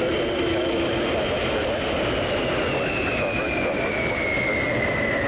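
Jet airliner passing close with a loud, steady engine rush. Its engine whine falls steadily in pitch from about halfway through as the aircraft goes by.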